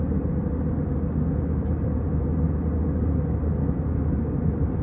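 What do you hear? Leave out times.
Cabin noise inside an Airbus A319-132 heard from a window seat: its IAE V2500 turbofan engines and the airflow make a steady, deep rumble that does not change.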